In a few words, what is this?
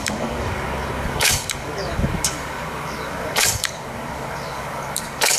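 airsoft pistol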